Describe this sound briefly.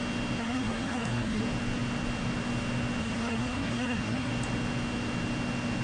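Steady background hiss with a constant low hum and a thin high whine: room and electrical noise.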